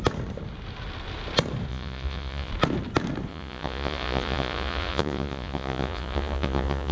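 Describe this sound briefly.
Fireworks display: aerial shells bursting with sharp bangs over a continuous low rumble of booms.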